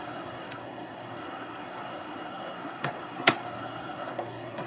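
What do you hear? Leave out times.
Drill press motor running with a steady hum while drilling steel pieces held in a drill-press vise, with a few light clicks and knocks.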